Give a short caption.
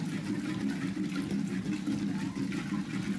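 A masher churning thick cooked mustard greens mixed with maize flour in a pot, making a steady wet squelching with frequent small knocks.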